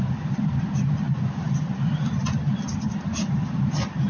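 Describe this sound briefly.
Ink pen scratching on paper in short hatching strokes.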